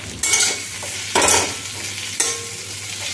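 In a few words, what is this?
spatula in pan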